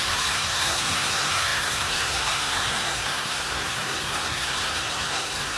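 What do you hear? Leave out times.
00 gauge model train, a Hughes Crab 2-6-0 hauling a rake of vans, running along the track with a steady hissing rattle of small wheels on rail.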